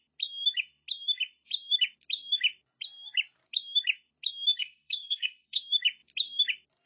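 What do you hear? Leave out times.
Prenjak, a small prinia-type songbird, calling over and over.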